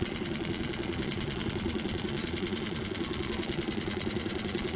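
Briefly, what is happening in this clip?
Small outboard motor idling steadily, with a fast, even pulse.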